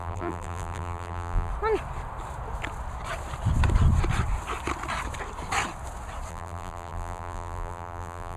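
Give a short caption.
A Bernese mountain dog and an English bulldog at rough play.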